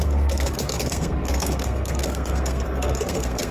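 Typing on a compact Bluetooth keyboard: a quick, irregular run of light plastic key clicks.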